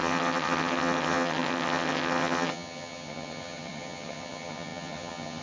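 ÖBB Taurus electric locomotive running close by: a loud, steady rush of running noise with a few steady whining tones in it, which cuts off abruptly about two and a half seconds in and gives way to a much quieter, steady hiss.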